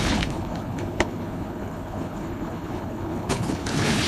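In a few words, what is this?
rustling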